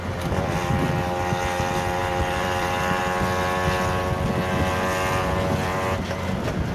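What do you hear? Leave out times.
Auto-rickshaw's small engine running under way, with wind and road noise.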